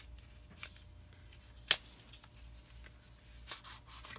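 Eyeshadow palette packaging being handled and opened by hand: light rustling and scattered small clicks, with one sharp click about two seconds in.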